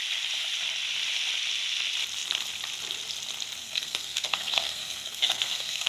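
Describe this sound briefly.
Small boroli (barilius) fish sizzling steadily as they shallow-fry in hot mustard oil in a metal wok, with crackling pops and the occasional scrape of a spatula turning them.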